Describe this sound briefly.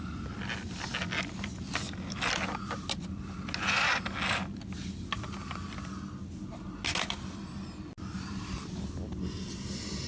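Handling noises from a plastic bee-styled RC toy car being turned and moved about.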